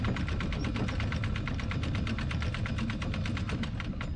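A trawler's diesel engine running underway: a steady low rumble with a fast, even pulsing that cuts off about four seconds in.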